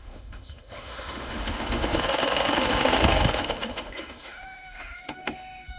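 A household sewing machine, driven by a small electric motor, runs a fast seam; it speeds up over a couple of seconds and stops about four seconds in. Then a rooster crows with one long held call, with a couple of sharp clicks under it.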